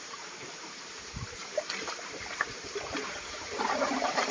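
Stream water trickling and flowing steadily, with a few sharp knocks about a second in and a louder, busier patch of sound near the end.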